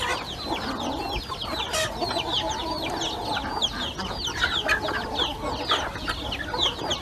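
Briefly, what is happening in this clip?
A farmyard flock of chickens feeding: hens clucking in the mid range under a constant chatter of high, quick, falling peeps.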